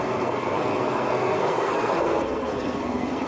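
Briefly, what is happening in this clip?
Large Caterpillar crawler bulldozer's diesel engine running steadily as its steel tracks roll over rough, rocky dirt.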